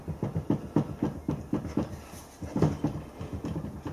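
Light, rapid clicking and knocking of metal parts, about four or five a second, as the flywheel of a small vertical steam engine is worked round by hand on the end of its crankshaft, with a denser clatter about three seconds in.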